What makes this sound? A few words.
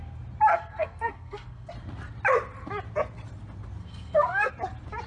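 dog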